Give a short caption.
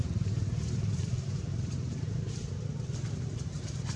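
A low, steady, motor-like rumble that slowly fades.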